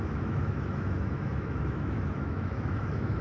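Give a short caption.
Road and engine noise inside a moving Toyota's cabin.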